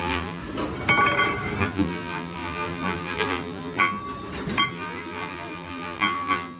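Steel truck wheel rim plate clanking and ringing as it is turned and struck on a press, about five sharp metallic clanks, each with a short ringing tone, over the steady running noise of the machine.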